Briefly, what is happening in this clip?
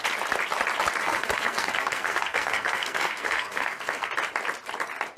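Applause.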